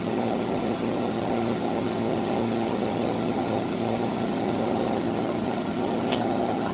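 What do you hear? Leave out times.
Steady electrical hum of an aquarium air pump feeding the tank's air stone.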